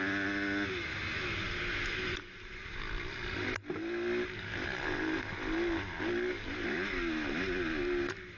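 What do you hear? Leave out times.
Motocross bike engine heard from on board, revving up and falling back over and over as the rider accelerates, shifts and backs off.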